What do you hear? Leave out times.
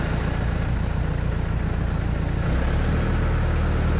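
Bobcat M970 skid-steer loader's engine running steadily, heard from inside the open cab while the machine carries a round hay bale.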